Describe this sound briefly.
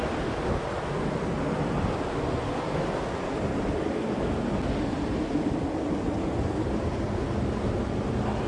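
Mountain stream rushing over rocks close to the microphone: a loud, steady wash of water.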